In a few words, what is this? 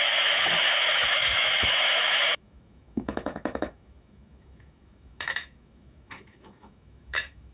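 sizzle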